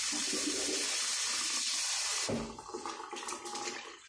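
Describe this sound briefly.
Kitchen tap running into a stainless-steel sink while chicken is rinsed in a metal bowl.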